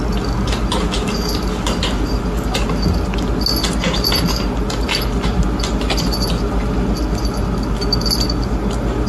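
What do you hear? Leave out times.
Bengal kittens playing on a carpeted cat tree: scattered light taps and clicks.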